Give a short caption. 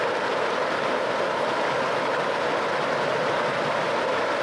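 Small river flowing over a shallow rocky riffle: a steady, even rush of water.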